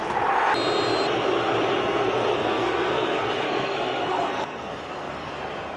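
A sharp thud right at the start, then a big stadium crowd roars in a loud cheer as an England penalty goes in. The cheer cuts off about four and a half seconds in, leaving a lower steady crowd noise.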